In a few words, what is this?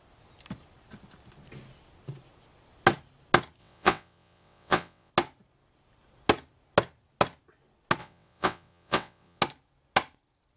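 hammer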